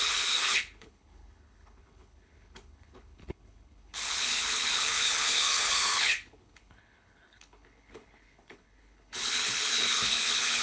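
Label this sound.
power drill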